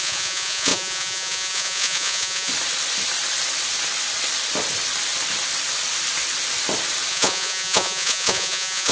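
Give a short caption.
Food frying in a pan: a steady sizzle, with scattered short knocks of a utensil against the pan while it is stirred.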